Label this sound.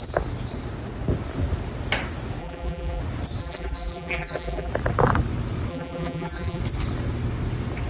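cat toy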